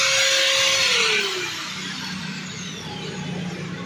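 Handheld electric angle grinder running, then switched off about a second in. Its whine falls in pitch as the disc spins down.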